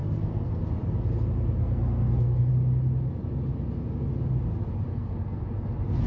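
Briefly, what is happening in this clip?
Volvo B9TL double-decker bus heard from inside the passenger cabin on the move: its six-cylinder diesel drones steadily under road noise, the pitch shifting as the revs change.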